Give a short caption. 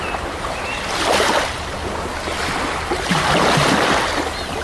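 Ocean surf on a beach.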